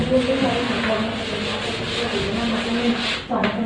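Chalkboard duster rubbing back and forth across a chalkboard, a steady scrubbing hiss as the chalk is wiped off.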